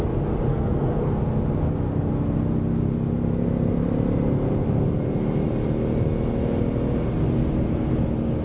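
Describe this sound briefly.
Ford Mustang EcoBoost's turbocharged four-cylinder engine and road rumble heard from inside the cabin while driving at speed, a steady low drone. The engine note rises and falls now and then as the revs change.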